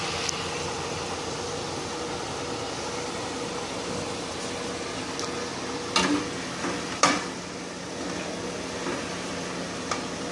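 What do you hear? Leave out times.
Potato fries deep-frying in hot oil in a kadai, a steady sizzle as they turn lightly golden.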